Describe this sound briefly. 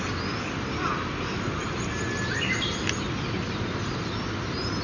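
Open-air ambience.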